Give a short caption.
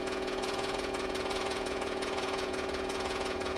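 Nikon Super Coolscan 5000 ED film scanner with its SF-210 slide autofeeder, its motor mechanism running with a steady whirring hum while working through a slide.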